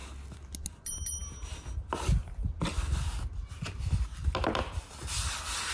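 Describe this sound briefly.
Kitchen knife cutting dough into pieces and tapping on a floured wooden board, with scattered small knocks and rubbing as the dough pieces are pressed and moved by hand.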